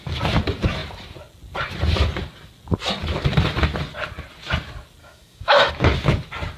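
Boston terrier barking in short bursts while playing, the loudest bark about five and a half seconds in.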